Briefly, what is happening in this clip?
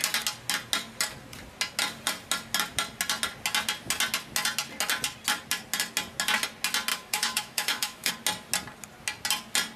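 Steel spatulas rapped in a fast, even rhythm on a flat iron griddle (tawa).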